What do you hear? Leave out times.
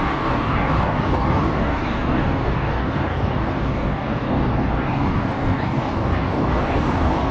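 Scania K400 coach's diesel engine running as the bus pulls out and drives across a terminal yard, a steady low engine sound over traffic noise.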